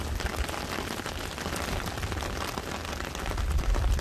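Light rain on leaf litter: scattered drops tick irregularly, with a low rumble underneath.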